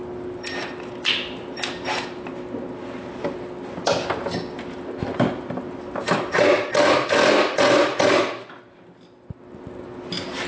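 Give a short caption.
Knocks and clicks of a small plastic relay box being handled and screwed onto a sheet-metal electrical cabinet.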